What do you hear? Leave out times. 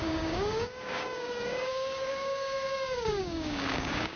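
Electric motors and propellers of an FPV drone whining from on board, the pitch swooping up and down again and again with the throttle and cutting back briefly a few times.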